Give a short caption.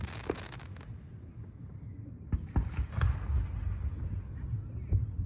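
Aerial fireworks shells bursting: scattered sharp bangs and crackles over a low rumble.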